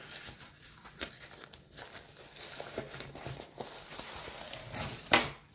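Handling noise of dog gear being put down and picked up: faint rustling and light clicks, with one louder rustle near the end.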